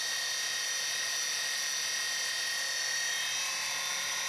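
Angle grinder's electric motor, rigged as a homemade outboard, whining steadily while it drives the boat along.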